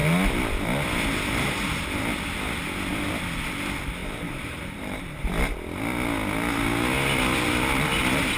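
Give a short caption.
Off-road racing vehicle engines running and revving, with short rising sweeps in pitch recurring throughout over a continuous noisy background.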